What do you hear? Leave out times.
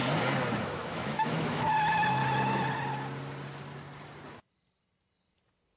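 Mercedes-Benz SL convertible's engine revving as the car pulls away fast, with tyres squealing. It builds quickly.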